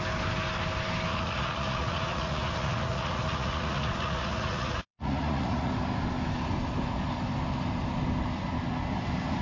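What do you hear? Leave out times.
Large diesel farm machinery running steadily, with engine hum and mechanical noise.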